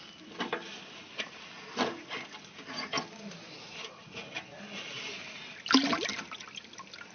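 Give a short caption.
Wet, string-wrapped firecrackers being stirred by hand in a basin of green liquid: irregular splashing and sloshing.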